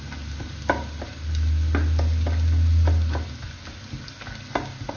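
Diced carrot, onion, garlic and walnuts sizzling in olive oil in a frying pan, stirred with a spatula that clicks against the pan several times. A low hum swells for about two seconds in the middle.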